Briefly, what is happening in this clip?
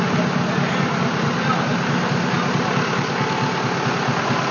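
Engine-driven air compressor for a historic compressed-air foghorn running steadily, with a fast, even firing beat and a low hum. This is the compressor charging the foghorn's air tanks.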